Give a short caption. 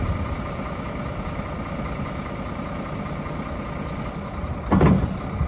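Scania R400 hooklift truck's diesel engine running while its hydraulics raise the hook arm, with a steady whine over the engine.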